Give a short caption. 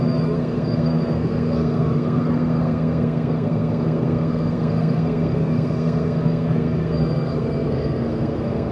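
Lockheed L-1011 TriStar's auxiliary power unit running with a steady high whine, over the lower drone of the pushback tug's engine.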